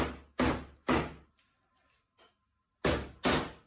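Old, perished rubber mallet striking the oak arm bow of a chair to knock it off its spindles. Six sharp blows about half a second apart: three at the start, a pause of about a second and a half, then three more near the end.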